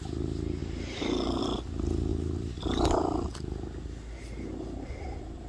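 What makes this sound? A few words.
cat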